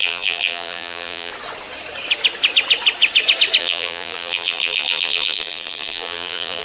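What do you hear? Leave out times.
Olive-winged bulbul (kapas tembak) singing.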